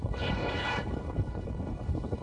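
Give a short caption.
Train horn blowing in about eight separate blasts, mostly getting longer as they go, the last two deeper in pitch.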